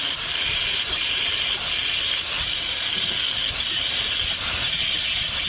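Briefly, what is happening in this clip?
Corded electric angle grinder with a cutoff wheel cutting through the cast-metal casting ridge of a Nissan CD009 transmission's bellhousing.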